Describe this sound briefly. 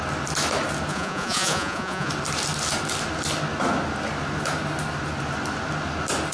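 Small cardboard trading-card boxes and foil-wrapped card packs being handled and opened, making scattered crinkles, taps and rustles.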